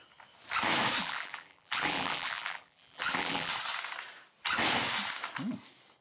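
Husqvarna 142 two-stroke chainsaw being pull-started on part choke: four pulls of the recoil starter cord, each about a second long and evenly spaced, with the engine cranking but not catching.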